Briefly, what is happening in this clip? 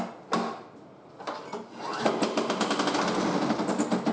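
Craftsman lawn mower's small engine pull-started.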